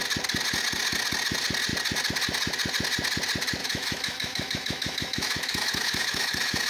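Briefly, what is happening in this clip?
Electric starter cranking a 50cc quad engine that does not catch.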